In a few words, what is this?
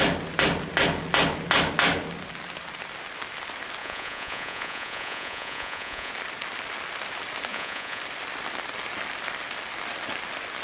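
hammer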